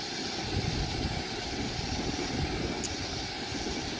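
Wind buffeting the microphone: a steady, flickering low rumble, with one short tick about three seconds in.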